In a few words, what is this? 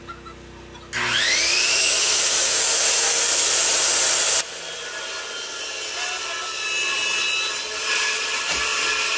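circular saw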